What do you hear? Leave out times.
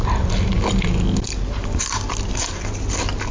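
Close-miked eating: crisp crunching bites and chewing of fried instant noodles and raw green onion stalks, with many sharp clicks and crackles. A steady low hum runs underneath.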